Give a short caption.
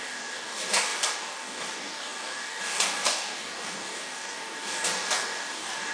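DXDZ 450 horizontal flow-pack wrapping machine with automatic biscuit feeder running.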